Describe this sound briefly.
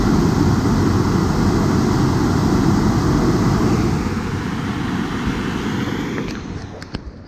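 Strong flow of water rushing through an underground drain shaft, heard from its opening as a loud, steady rush.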